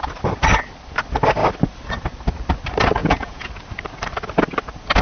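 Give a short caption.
Irregular clicks, taps and rattles of an AV receiver's amplifier board, ribbon cables and metal chassis being handled.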